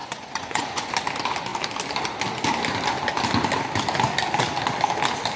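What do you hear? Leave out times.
Horse hooves clip-clopping steadily, a quick, continuous run of hoofbeats.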